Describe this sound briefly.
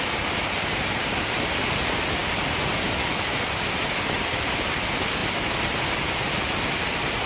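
Band sawmill running steadily as its blade saws coconut-palm logs.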